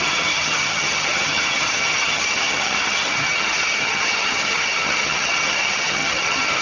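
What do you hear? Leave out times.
Automatic box wine cartoning machine and packaging line running continuously: a steady mechanical hiss with two constant high-pitched tones and a low hum.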